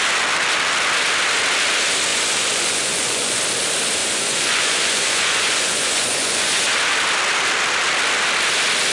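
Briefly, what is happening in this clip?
Loud steady rush of wind noise from airflow over a camera mounted on the tail of a DG-100 sailplane in flight, with no engine sound.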